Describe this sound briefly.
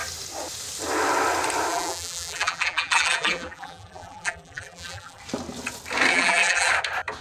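Small magnetic balls clicking and rattling as hands snap slabs of them together and pull them apart, with stretches of dense clattering.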